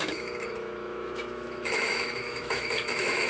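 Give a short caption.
Mahlkönig EK43S coffee grinder motor running with a steady hum while it grinds a single dose of espresso beans.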